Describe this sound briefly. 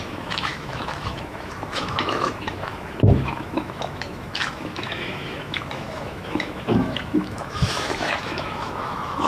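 Two people slurping and chewing instant noodles, with chopsticks clicking and scraping against the plates in irregular bursts.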